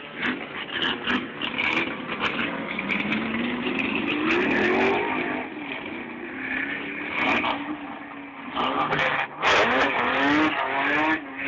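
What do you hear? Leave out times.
Ford Falcon's engine revving repeatedly through its side-exit exhaust.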